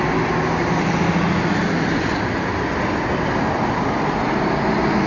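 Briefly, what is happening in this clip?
Busy road traffic passing close by: the steady rush of tyres and engines.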